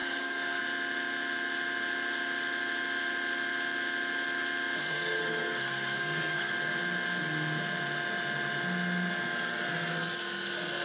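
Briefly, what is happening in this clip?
CNC-converted Grizzly G0704 milling machine cutting a Delrin plate: the belt-driven spindle runs steadily at about 4,500 RPM while a 1/16-inch end mill traces the click-wheel tooth profile at 12 inches per minute.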